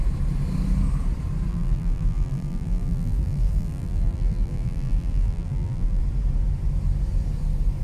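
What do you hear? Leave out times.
Steady low road and engine rumble inside a Mazda3's cabin.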